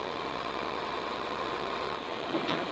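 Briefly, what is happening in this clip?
John Deere farm tractor engine running steadily while its front-end loader scoops and dumps hay, the engine note shifting a few times as the loader works.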